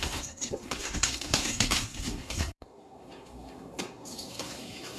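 Dogs moving about on a hard floor: irregular clicks and rustling. After a sudden cut, a quieter stretch follows with one short knock.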